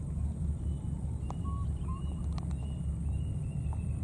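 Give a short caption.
Outdoor ambience: a steady low rumble of wind on the microphone.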